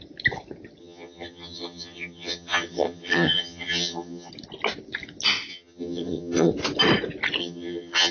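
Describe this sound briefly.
Close-miked chewing of a piece of sausage from a spicy seafood boil, with wet mouth smacks and clicks at irregular intervals.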